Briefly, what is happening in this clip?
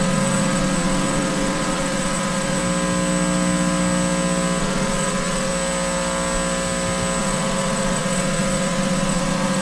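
Steady electrical mains hum, a low buzzing drone with a thin high whine above it, unchanging throughout.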